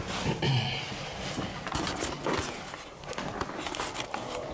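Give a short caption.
Irregular knocks and clicks.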